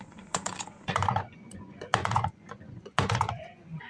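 Glass marble rolling through a wavy groove carved in a wooden track, clattering against the wooden walls of the bends. The clatter comes in four short runs of rapid clicks, about one a second.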